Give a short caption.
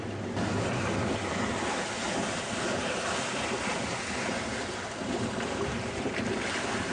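Yamaha F100 four-stroke outboard driving a fishing boat fast through choppy water close by, its engine drone mixed with the rush and slap of water at the hull.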